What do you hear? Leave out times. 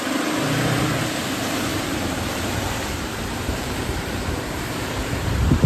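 Ford Endeavour SUV's engine running under load as its tyres churn through deep wet mud, with a steady wash of splashing and spraying mud.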